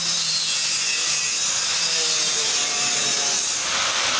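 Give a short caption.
A low rumble with a few sharp knocks.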